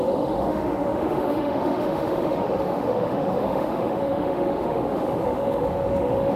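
Steady machine drone with a constant mid-pitched hum, unchanging in level.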